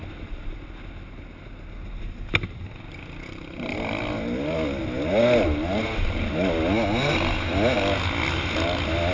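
Dirt bike engine running low and quiet at first, then revving up and down over and over from about four seconds in as the throttle is worked on the trail. One sharp click about two and a half seconds in.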